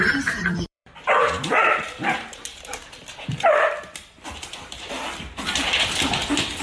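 A dog barking, four short loud barks over about two and a half seconds, the last one sliding down in pitch.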